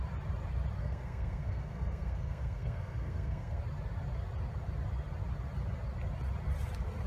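Wind buffeting the phone's microphone: a steady, flickering low rumble, with a few sharp clicks near the end.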